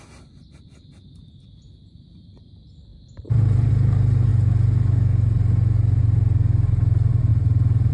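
A motor running loud and steady with a low hum, cutting in suddenly about three and a half seconds in. Before it there is only a faint low rumble with a few light clicks.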